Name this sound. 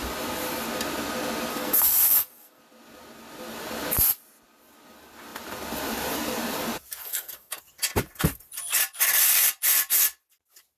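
welder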